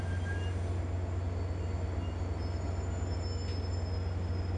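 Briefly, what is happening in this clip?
Caltrain diesel locomotive idling close by: a steady low engine hum. A thin high whine wavers slowly up and down in pitch above it, with a few short high squeaks.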